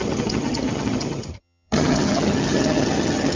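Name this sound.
go-kart engine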